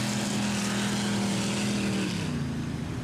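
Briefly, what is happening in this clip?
Rear-wheel-drive ice race car engines running hard, their pitch rising and falling again and again as the cars accelerate down the straights and lift for the corners.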